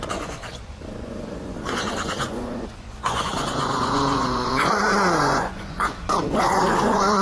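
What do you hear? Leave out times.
A small white Chihuahua growling.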